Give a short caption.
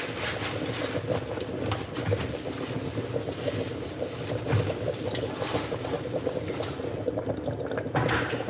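Soup boiling in a lidded aluminium pot on an electric hot plate, bubbling and popping under the lid with a few louder pops.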